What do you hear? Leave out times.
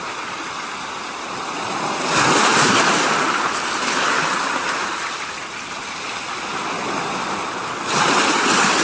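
Sea waves washing onto a rocky shore.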